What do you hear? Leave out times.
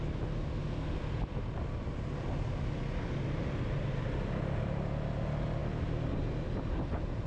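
Motorcycle engine running steadily under way on an open road, with the engine note rising now and then with the throttle and wind rushing over the microphone.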